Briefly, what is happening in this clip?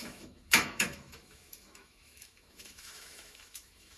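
Irregular clicks, taps and rustles of gloved hands working on a Honeywell zone valve head as it is taken off the valve body.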